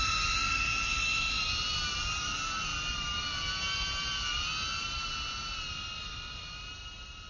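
DJI Avata quadcopter's propellers whining: several close, steady high tones that drift apart and back together as the motor speeds vary. The sound fades away gradually.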